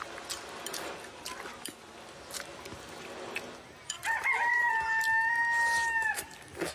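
A rooster crowing once, about four seconds in: a short wavering rise, then a long held note for about two seconds that cuts off sharply. Light clicks of chopsticks against a bowl come before it.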